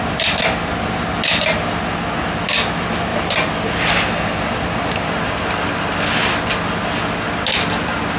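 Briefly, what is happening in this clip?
Sharp metallic clacks, often in quick pairs, from the hinged cast-iron taiyaki molds being handled and closed, over a steady machine hum.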